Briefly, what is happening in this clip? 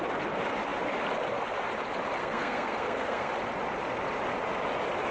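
Sea waves washing against a rocky shore.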